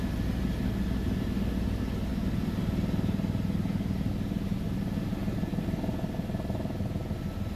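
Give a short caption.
Helicopter in flight heard from inside the cabin: a steady rotor and engine drone with a thin, constant whine above it.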